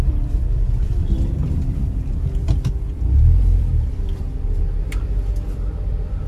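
Engine and road rumble of a Volkswagen car heard from inside the cabin while driving slowly. The low rumble swells louder about three seconds in as the car turns in towards the house.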